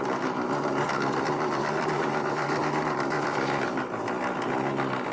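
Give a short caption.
Petrol cylinder lawnmower pushed across grass with its engine off.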